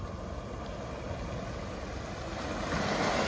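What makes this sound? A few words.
ocean waves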